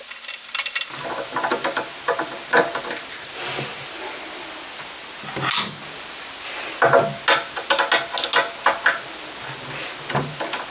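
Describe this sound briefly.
A screwdriver backing out small screws from a telescope's metal focuser plate: irregular light ticks and scrapes of the blade in the screw heads, with a few sharper clicks now and then.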